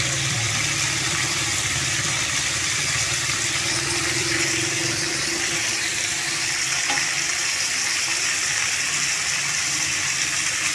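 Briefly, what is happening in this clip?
Pangasius catfish heads frying in oil in a wok, a steady sizzle as they fry dry.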